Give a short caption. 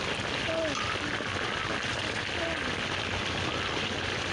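Chicken wings deep-frying in hot oil: a dense crackling sizzle with many small pops.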